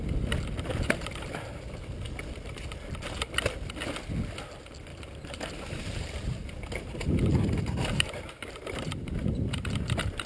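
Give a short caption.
Mountain bike riding down a rocky forest singletrack, heard from a camera on the bike or rider. The tyres crunch over stones and roots.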